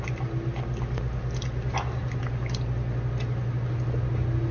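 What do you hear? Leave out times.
An old greyhound eating soft, minced wet food from a bowl: wet chewing with many small clicks. Under it runs a steady low hum.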